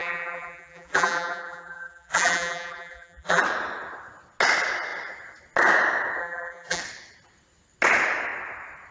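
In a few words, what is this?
hand clap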